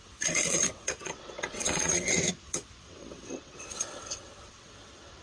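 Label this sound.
piston ring file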